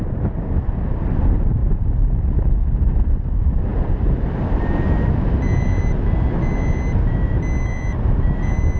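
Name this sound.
variometer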